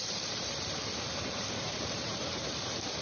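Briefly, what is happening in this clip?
Battered raw jackfruit bajji deep-frying in hot oil in a metal pan: a steady sizzle with scattered pops.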